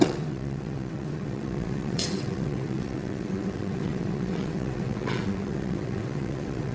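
Steady electric hum of a kitchen appliance or fan running, with one sharp clink of a utensil set down against a pot right at the start and two faint clicks later on.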